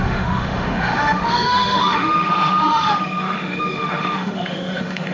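Distant voices of players and spectators calling out, with one long drawn-out shout starting about half a second in, over a steady low hum.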